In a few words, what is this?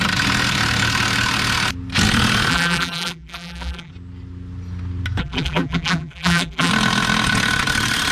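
power tool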